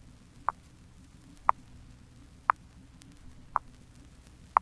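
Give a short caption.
Test-record frequency sweep from a 1972 Realistic stereo demonstration LP.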